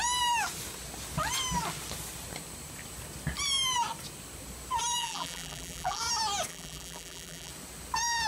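Young calico kitten meowing: six short, high-pitched meows, each rising and then falling in pitch, spread a second or more apart.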